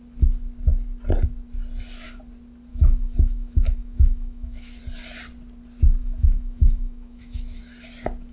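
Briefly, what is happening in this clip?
A single thump.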